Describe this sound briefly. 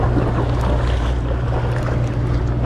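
A sportfishing boat's machinery drones in a steady low hum, with wind on the microphone and water wash over it.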